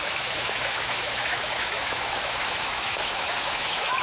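Steady rush and patter of running water from a backyard garden water feature, with a few faint ticks.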